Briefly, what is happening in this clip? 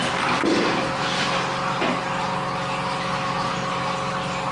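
Metal parts of a pad printing machine's open ink tray assembly knocking and clattering as they are handled and fitted by hand. There are four short knocks.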